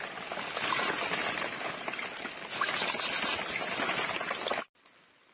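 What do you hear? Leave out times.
Steady hiss of rain falling on leaves and a thatched roof.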